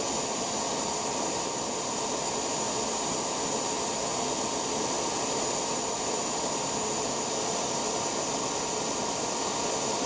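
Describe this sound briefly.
Homemade 3D-printed gas turbine jet engine running at a constant speed: a loud, even rush with a steady high whine that holds its pitch throughout.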